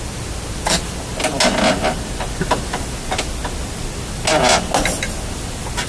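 Handling noises: a few scattered clicks and light rattles as a hand works around an opened tube radio chassis, the sharpest click about four and a half seconds in.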